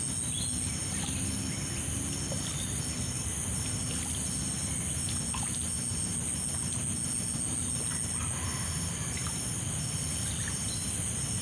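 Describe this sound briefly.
Lakeside ambience of insects chirring in a steady high buzz, with a regular pulsing chirp, over a low rumble.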